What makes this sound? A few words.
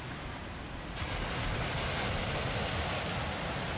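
ocean waves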